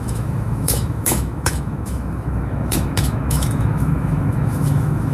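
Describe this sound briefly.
Scattered sharp clicks and taps, about six.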